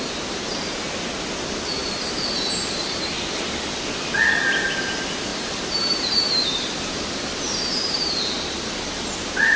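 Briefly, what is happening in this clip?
Steady background hiss of outdoor ambience with small birds chirping.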